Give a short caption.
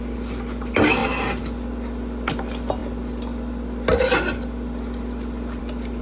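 Kitchen knife chopping carrots on a wooden cutting board.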